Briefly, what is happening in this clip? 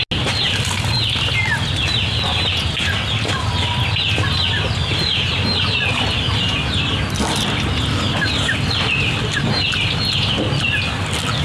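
Chicks peeping over and over in short, high, falling notes, with a few crisp crunches as pieces of fried frog are bitten and chewed.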